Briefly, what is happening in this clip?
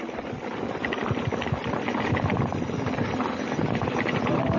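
Specialized Turbo Levo Gen 3 electric mountain bike rolling over dirt singletrack: tyre noise with a run of irregular knocks and clicks as the bike rattles over the trail.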